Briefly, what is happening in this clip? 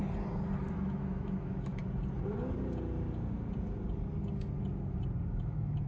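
Chevrolet Camaro SS's V8 heard from inside the cabin, its exhaust popping and crackling while the car slows.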